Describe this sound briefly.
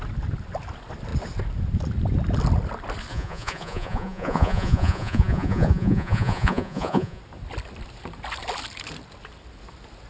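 Canoe being paddled.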